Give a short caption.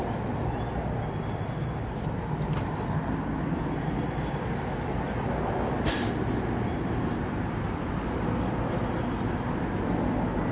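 A heavy vehicle passing.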